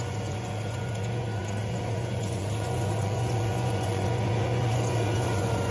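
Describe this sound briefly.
Rayco RG80 stump grinder's gasoline engine running steadily under load while its cutter wheel grinds into an oak stump and the chip pile.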